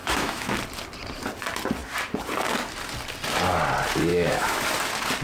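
Hands handling a cardboard product box: a few sharp taps and knocks on the cardboard in the first half and crinkling of packaging as the tape is worked at.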